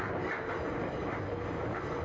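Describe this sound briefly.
Seibu 9000 series commuter electric train running between stations, heard from inside the car: a steady rumble of wheels on rail with repeated rail-joint clacks and a faint steady hum.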